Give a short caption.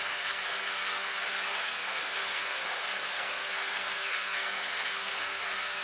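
Steady, even hiss with a faint steady hum underneath and no distinct events.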